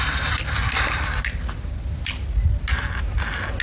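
Irregular clicking and scraping from a homemade DC-motor model tractor straining against a mud-loaded trolley, with patches of hiss between the clicks. The clicking is the sign of its tyre catching on the trolley, so the model struggles and cannot climb.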